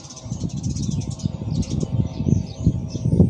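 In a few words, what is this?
birds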